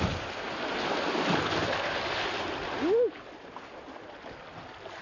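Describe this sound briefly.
Rushing water of small river rapids.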